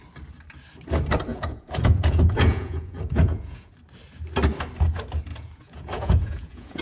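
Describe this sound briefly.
Irregular clicks, knocks and rustling of hand tools being worked on a bolt holding a car's heater assembly under the dashboard, with dull low thumps in between.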